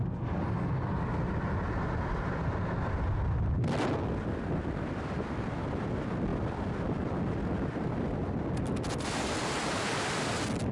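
Heavy wind buffeting on a camera microphone held out of the window of a car moving at highway speed. There is a sharp gust about three and a half seconds in and a louder, harsher stretch near the end.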